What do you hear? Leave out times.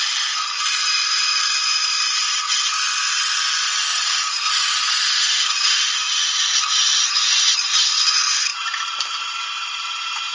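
Band saw running and cutting through a sheet of board.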